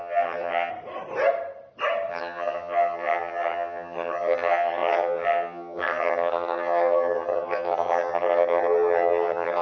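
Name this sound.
dogs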